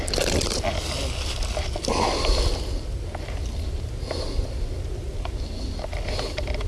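Rustling and crunching of dry grass and handling noise, in a few short bursts over a steady low rumble.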